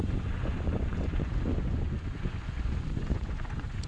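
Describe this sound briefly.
Wind buffeting a helmet-mounted camera's microphone as a mountain bike rolls fast down a dirt and gravel trail. Tyre rumble and many small rattles and knocks come from the bike over the rough ground.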